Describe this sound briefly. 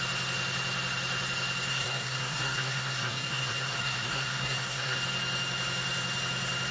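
Rolls-Royce Tyne turboprop engines of a Vickers Vanguard airliner running steadily on the ground. There is a high, steady turbine whine over a low drone, and it holds constant throughout.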